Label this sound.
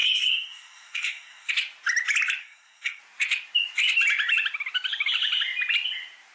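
songbird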